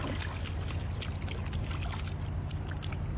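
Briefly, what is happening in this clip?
Shallow creek water rushing steadily around the feet of a wading person, with a low rumble of wind on the microphone and scattered clicks and knocks from handling.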